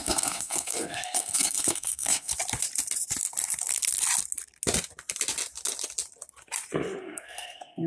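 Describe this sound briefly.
Plastic wrapping on a box of trading cards being cut and torn open.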